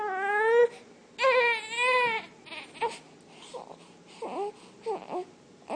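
Infant crying: two long cries, each about a second, then a string of short, quieter cries.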